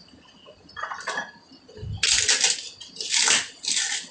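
Crisp fried panipuri papdi being crushed by hand: faint crackles about a second in, then three louder bursts of crunching and crackling in the second half.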